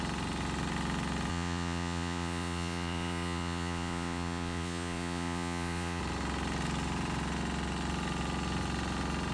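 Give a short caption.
Longtail boat engine running steadily at speed, loud and close.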